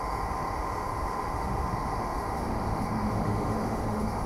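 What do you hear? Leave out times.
Beer running from the tap of a Cooler Chopp canister dispenser into a glass.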